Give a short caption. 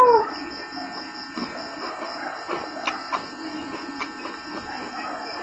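Feral pigeons cooing.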